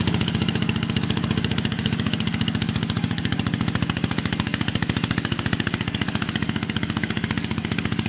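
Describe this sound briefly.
Single-cylinder diesel engine of a two-wheel walking tractor running under load as it pulls a disc plough, its exhaust loud with a rapid, even pulse.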